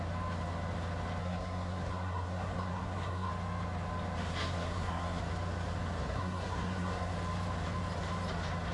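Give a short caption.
Oliver 1650 tractor engine running steadily under load while pulling a wheel rake through corn stalks.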